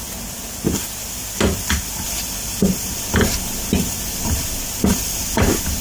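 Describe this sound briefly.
Slotted plastic spatula tapping and scraping against a small nonstick frying pan as it works under a pancake, making irregular short clicks, some fifteen of them.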